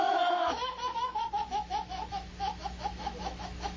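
A baby laughing hard: a long, unbroken run of quick, high-pitched 'ha' sounds, several a second, starting just under a second in after another voice cuts off abruptly.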